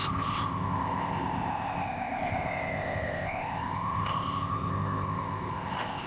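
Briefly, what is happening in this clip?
Emergency vehicle siren in a slow wail.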